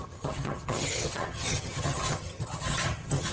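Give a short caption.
Hands threading and tightening the plastic slip-joint nuts of a white PVC P-trap on a sink drain by hand.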